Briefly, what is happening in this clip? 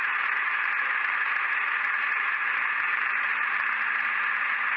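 Metal lathe running steadily while a parting tool cuts off a spinning brass gear blank, a constant, even noise.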